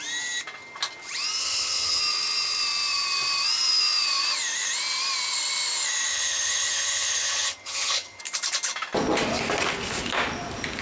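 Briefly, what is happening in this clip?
DeWalt cordless drill drilling through thin 26-gauge sheet metal.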